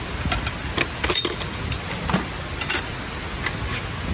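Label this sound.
ammo can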